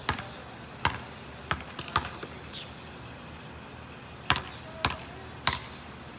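Basketball dribbled on an asphalt court: sharp bounces roughly every two-thirds of a second, five of them, then a pause of about two seconds while the ball is held, then four more bounces.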